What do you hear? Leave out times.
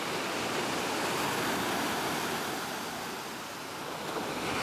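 Storm surf breaking on a pebble beach.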